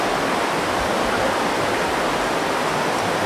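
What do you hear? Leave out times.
Steady rush of the Virgin River's flowing water, an even wash of noise with no change in level.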